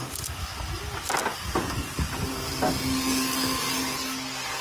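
A small motor's steady low hum, stopping just after the start and running again from about the middle, with several sharp knocks and clatters of wooden baseboard trim being handled on plastic sawhorses.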